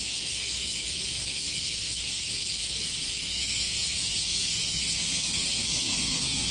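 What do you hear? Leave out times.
Steady high-pitched outdoor hiss, even throughout, with a faint low hum that comes and goes beneath it.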